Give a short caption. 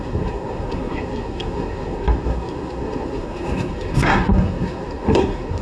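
Kitchen knife cutting raw peeled potatoes into chunks on a plastic cutting board: irregular sharp knocks of the blade meeting the board, some in quick runs of two or three, over a faint steady hum.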